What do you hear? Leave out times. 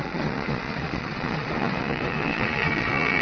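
An R160B subway train with Alstom propulsion departs and passes close by. Its wheels rumble steadily on the rails.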